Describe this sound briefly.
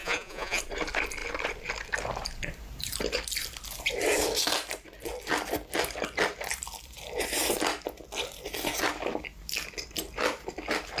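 Wet eating sounds of black-bean-sauce noodles (jjajangmyeon): slurping and chewing with crunchy bites.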